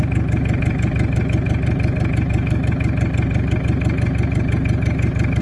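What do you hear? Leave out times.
Toyota 1DZ-II four-cylinder diesel forklift engine, running on a test stand, idling steadily with an even diesel beat.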